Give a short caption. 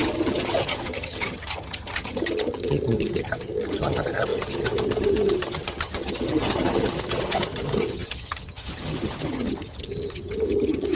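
A flock of domestic pigeons cooing together in overlapping, warbling calls, with many small clicks and taps as they crowd and feed at a wooden tray.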